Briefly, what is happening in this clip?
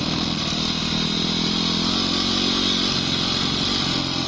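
Honda CRF250X single-cylinder four-stroke enduro motorcycle engine running steadily at part throttle.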